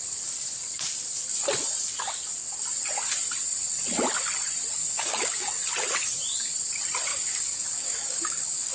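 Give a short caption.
Steady high-pitched chorus of insects in tropical undergrowth, with scattered faint ticks and a few short chirps over it.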